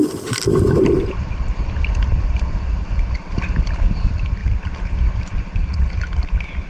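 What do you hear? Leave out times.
Muffled underwater noise.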